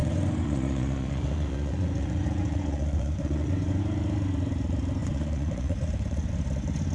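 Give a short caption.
Polaris RZR side-by-side engine running under a driver's throttle at low trail speed, heard from inside the cab, its pitch rising and falling as the revs change.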